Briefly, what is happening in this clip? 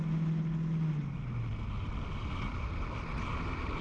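Sport motorcycle engine under way with wind rushing past.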